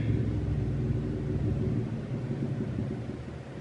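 Motor vehicle engine running with a low rumble, fading away over the few seconds.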